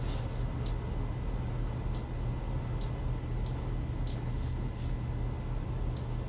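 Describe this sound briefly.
Computer mouse clicking, about a dozen sharp clicks at irregular intervals, over a steady low hum.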